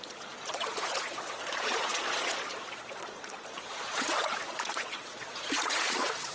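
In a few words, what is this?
waves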